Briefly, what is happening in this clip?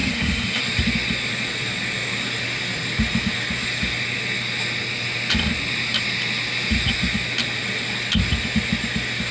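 Oxy-acetylene torch flame hissing steadily as it heats a steel gun mainspring for hardening, with a few light clicks.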